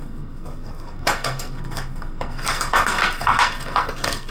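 Hands handling hockey cards and their packaging: a single click about a second in, then a quick run of clicks and rustles in the second half.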